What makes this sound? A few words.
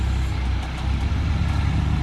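truck engine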